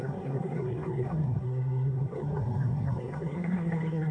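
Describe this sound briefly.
Huck Cycles Stinger electric motorbike riding.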